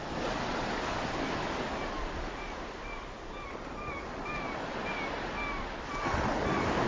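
Ocean surf washing on a shore: a steady rushing noise that swells louder near the end. Over it runs a string of short high chirps, about two a second.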